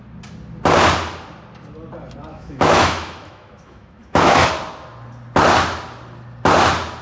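Five sharp gunshot reports about one to two seconds apart, each followed by a short echo off the walls of an indoor range.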